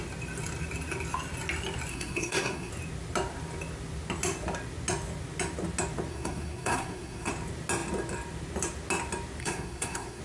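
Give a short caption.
Metal spoon stirring lukewarm water in a glass bowl, clinking irregularly against the glass, to dissolve yeast, sugar and salt for a donut dough.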